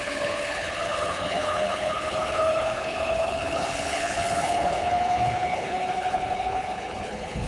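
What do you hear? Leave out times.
Hankyu 8300 series electric train pulling away from the station, its VVVF inverter and traction motors whining and rising steadily in pitch as it accelerates, over the rumble of the wheels on the track.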